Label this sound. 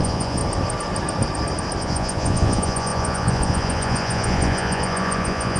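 insects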